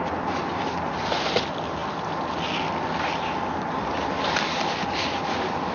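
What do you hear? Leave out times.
Steady, distant city traffic hum, with occasional sharp clicks and rustles of camping gear being handled and packed.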